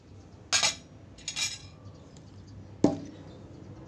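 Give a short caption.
A stainless-steel rice pot and utensils being handled.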